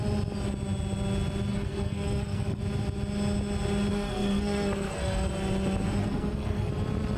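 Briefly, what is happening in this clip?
Small multirotor drone's motors and propellers whining steadily close to the microphone.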